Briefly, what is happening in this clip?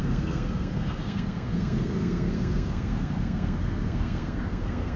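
Road traffic: car and motorbike engines running and passing in a steady low rumble, with engine tones that rise and fall.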